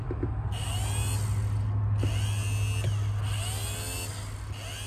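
Corvette C3 power window motor, off its regulator and running with no load, whining in about four short runs as the switch is pressed; each run's pitch rises and falls. The freshly repaired motor now works.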